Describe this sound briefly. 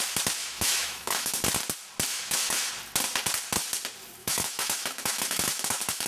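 Magic whip (crackling whip) firework strand burning: a continuous stream of rapid, irregular sharp cracks with only brief lulls.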